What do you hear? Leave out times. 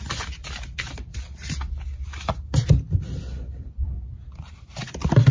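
A deck of tarot cards being shuffled by hand: a run of quick, papery flicks and riffles at uneven intervals.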